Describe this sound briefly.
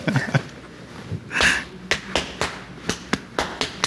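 Rhythmic hand claps and body-percussion slaps as a body-sound game.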